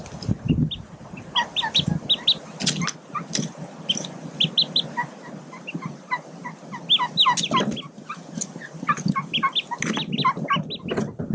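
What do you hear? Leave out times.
Mallard ducklings peeping continuously: short, high peeps in quick runs, over low rustling as they move through the dry leaves and twigs of the nest.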